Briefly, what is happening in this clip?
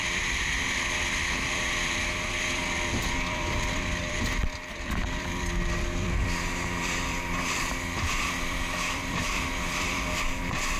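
A small motorboat's engine running at full speed, mixed with the hull knocking on the water and wind buffeting the microphone.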